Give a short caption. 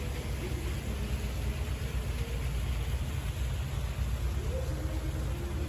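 A steady low rumble with an even hiss over it.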